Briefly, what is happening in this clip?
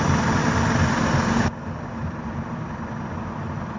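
A pair of Yamaha HPDI two-stroke V6 outboard motors running steadily with their cowlings off at about 1300 rpm.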